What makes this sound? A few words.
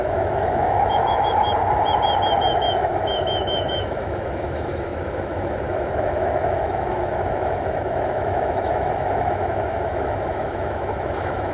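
birds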